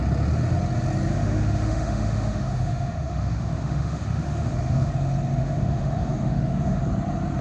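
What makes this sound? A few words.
tractor engine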